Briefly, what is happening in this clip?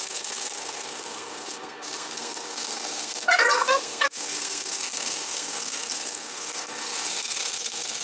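Sandpaper rubbed by hand over a cured epoxy and carbon-fibre repair wrap on a bike frame tube: a steady scratchy hiss.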